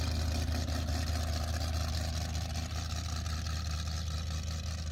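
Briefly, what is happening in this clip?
Cigarette 42 Tiger powerboat's inboard engines idling on the trailer, a loud, steady, deep rumble.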